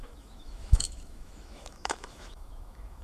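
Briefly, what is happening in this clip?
Fishing tackle being handled.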